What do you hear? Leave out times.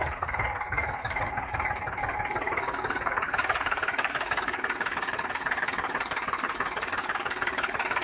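A tractor-style engine running.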